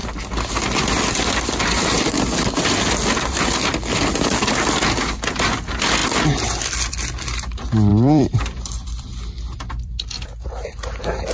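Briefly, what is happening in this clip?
Black seam tape pulled off the roll and pressed onto crinkling Tyvek house wrap.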